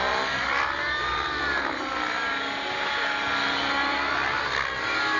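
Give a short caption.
Radio-controlled 3D aerobatic helicopters flying overhead, their rotors and motors whining and rising and falling in pitch over and over as they manoeuvre.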